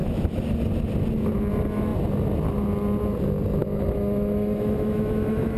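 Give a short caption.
Sport motorcycle engine at racing speed on track.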